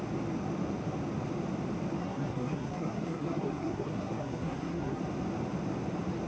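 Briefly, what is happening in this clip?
Steady cabin noise of a Boeing 747-400 in its climb after takeoff: the even rush of its four turbofan engines and the airflow along the fuselage, heard from inside the cabin behind the wing, with no change throughout.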